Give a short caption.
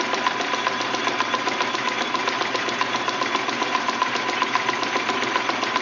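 Metal lathe running, turning a pulley blank in its chuck: a steady whine with a fast, even beat.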